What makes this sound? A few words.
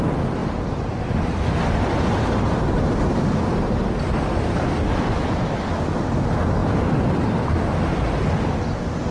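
ocean waves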